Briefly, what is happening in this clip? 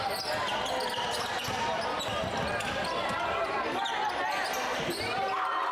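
Basketball game in a gymnasium: a basketball bouncing on the hardwood floor amid the continuous indistinct voices and shouts of players and spectators, echoing in the large hall.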